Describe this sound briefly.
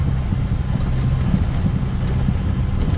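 Heavy truck's diesel engine running steadily, heard from inside the cab as the truck rolls slowly along a quarry haul road.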